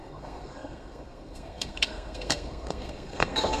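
Low background hum of an airport terminal hall, with a few short sharp clicks and taps scattered through it.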